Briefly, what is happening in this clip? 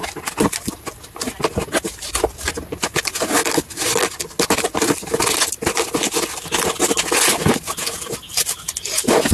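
Cardboard box and stiff card sheets being handled: irregular rustling, scraping and crinkling with sharp taps and clicks.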